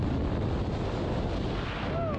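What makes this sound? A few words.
wind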